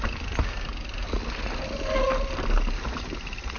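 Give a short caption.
Mountain bike riding over rough, rooty trail ground: a steady rattle of quick clicks and knocks from the bike over the bumps, over a low rumble.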